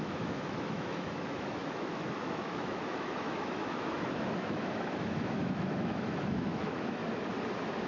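Strong wind from a tornado passing close overhead, rushing steadily and loudly across the camcorder's microphone.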